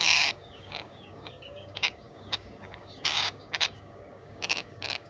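A grey-headed pet parakeet giving a series of short, loud squawks, the longest about half a second in and a quick cluster near the end, with faint falling chirps of other birds in the background.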